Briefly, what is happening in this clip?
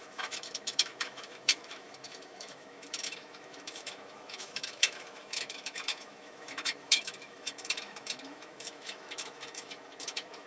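Irregular short metallic clicks and taps as bolts are fitted to attach the steel legs of a bandsaw stand.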